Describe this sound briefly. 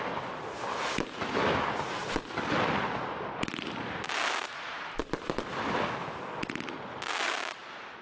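A Piromax Carbon 52-shot, 30 mm consumer firework battery (cake) firing shot after shot.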